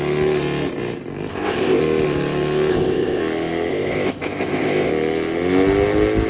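Turbocharged engine of a converted microvan running under load on a chassis dyno. The revs rise, sag briefly about half a second in, then hold and climb steadily again near the end. This is a pull made after the fuel mixture was leaned out from running very rich.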